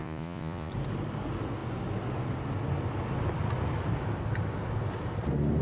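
Car engine and road noise heard from inside the cabin as the car pulls away, a steady low rumble that grows gradually louder.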